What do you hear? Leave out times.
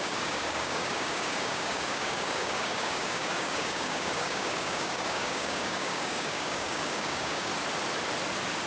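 Waterfall rushing steadily, water pouring down a rock face and plunging into a pool.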